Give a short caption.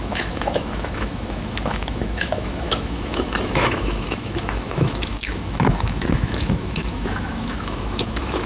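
Close-up eating sounds: a person chewing and biting instant noodles and salami, with scattered wet mouth clicks.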